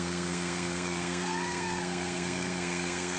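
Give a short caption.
A few faint, short vehicle horn toots.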